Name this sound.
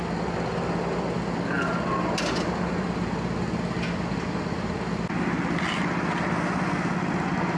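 motor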